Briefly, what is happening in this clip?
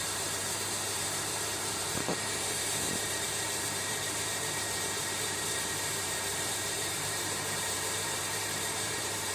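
Steady hiss with a strong high-pitched edge.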